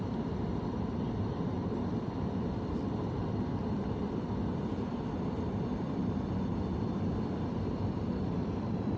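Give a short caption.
Cabin noise of a Boeing 737 MAX on final approach: the steady rush of its CFM LEAP-1B engines and airflow, with a faint steady whine.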